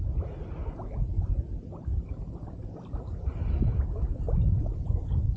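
River water gurgling and splashing close to a microphone held at the water's surface, with small splashes scattered through and a low rumble underneath.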